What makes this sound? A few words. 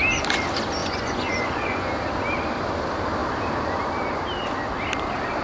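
bird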